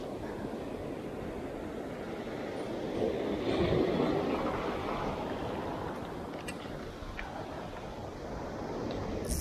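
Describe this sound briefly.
Sea surf washing onto a sandy beach.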